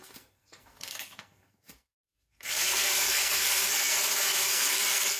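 Hand immersion blender running steadily for about three seconds, blending a thick batter of cottage cheese, yogurt, egg and rolled oats in a plastic beaker; it starts about halfway in and stops shortly before the end. Before it, a few faint rustles.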